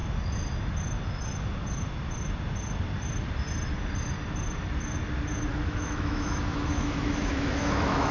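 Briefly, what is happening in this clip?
Crickets chirping in an even rhythm over the steady low rumble of a long freight train of hopper and tank cars rolling past.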